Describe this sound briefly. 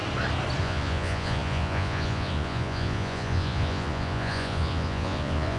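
Outdoor street ambience.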